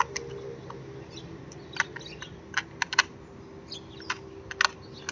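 Sharp plastic clicks and taps as AA batteries are pushed into the battery compartment of a plastic radio-control transmitter, about a dozen irregularly spaced clicks.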